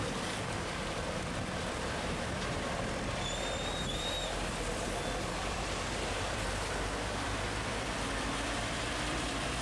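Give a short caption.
Heavy diesel trucks, one towing a trailer, driving past on a rain-soaked road.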